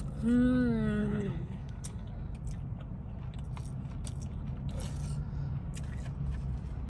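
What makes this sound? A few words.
person eating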